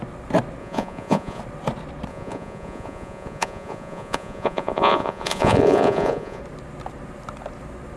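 Craft knife cutting through a thin PET plastic juice bottle: scattered clicks and crackles of the plastic, with a louder burst of crinkling about five and a half seconds in as the top section comes away.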